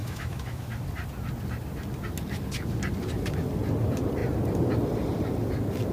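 A dog breaking wind: a low, drawn-out fart from about two and a half seconds in, after a run of light clicking.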